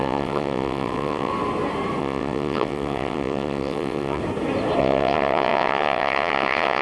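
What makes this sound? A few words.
crowd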